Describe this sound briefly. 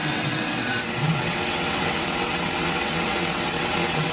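Tormach PCNC 1100 CNC mill cutting a pocket with an end mill on a trochoidal toolpath under flood coolant: a steady spindle and motor hum with the hiss of cutting and coolant spray.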